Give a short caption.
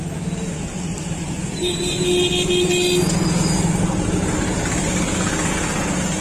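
Street traffic noise with vehicle horns.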